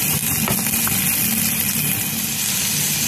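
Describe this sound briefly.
Pork and sliced onion sizzling steadily in hot oil in a pan, with a few sharp clicks of a cooking utensil against the pan.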